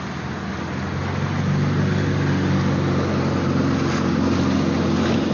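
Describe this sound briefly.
Jeep engine running as it ploughs through deep floodwater, with water rushing and splashing around the vehicle.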